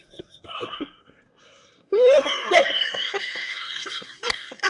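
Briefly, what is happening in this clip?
People laughing in short, repeated bursts.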